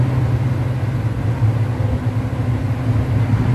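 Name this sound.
machine hum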